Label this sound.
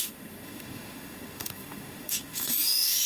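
electric screwdriver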